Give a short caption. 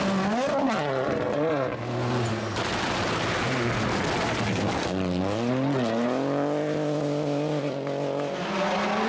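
Turbocharged four-cylinder rally cars at full attack on loose gravel and dirt, one after another. The engines rev high and drop repeatedly through gear changes, with gravel and stones spraying off the tyres.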